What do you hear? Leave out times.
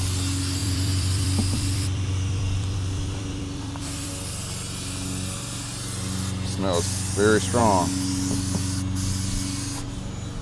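Aerosol spray paint can hissing in long bursts onto a white utility sink.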